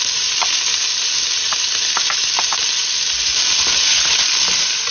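Diced onion sizzling in hot oil in an enameled Dutch oven, with scattered small pops. About three and a half seconds in, a wooden spoon starts stirring it and the sizzle gets louder.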